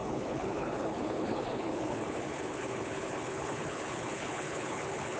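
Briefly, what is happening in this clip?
Steady cockpit noise inside an F-18 Hornet in flight: the twin jet engines and rushing airflow heard through the canopy, with a faint high whine on top, unchanging throughout.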